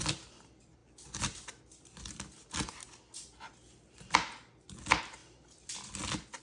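Pestle pounding long beans and other ingredients in a mortar for som tam: irregular dull knocks, about one a second, a few with a brighter ring.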